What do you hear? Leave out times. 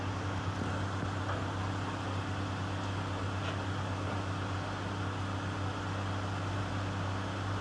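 Heavy diesel engine of a John Deere 624K wheel loader running steadily at low speed, a constant low hum.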